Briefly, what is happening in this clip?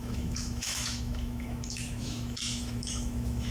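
Shells of cooked blue swimming crabs being cracked and picked apart by hand, with chewing and sucking of crab meat: a string of short crackly snaps.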